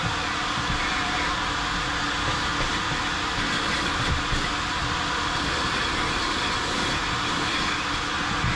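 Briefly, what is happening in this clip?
Coin-operated car wash vacuum running steadily, its hose drawing air with a steady low hum underneath, and occasional low knocks.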